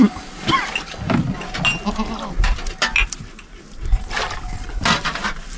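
Livestock bleating in several short calls, with a few light knocks between them.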